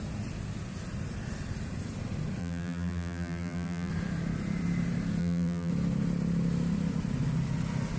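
Road traffic passing: cars and motorcycles driving by, their engines and tyres giving a steady low drone that grows louder past the middle as vehicles pass close, then eases a little near the end.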